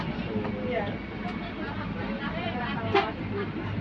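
Passengers talking inside a moving bus, over the steady drone of its engine and road noise in the cabin. One voice is briefly louder about three seconds in.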